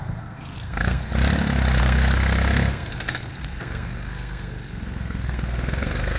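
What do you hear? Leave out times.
Tractor backhoe loader engine revving up and down under hydraulic load as the loader arm lifts a fallen tree trunk, in several loud spells.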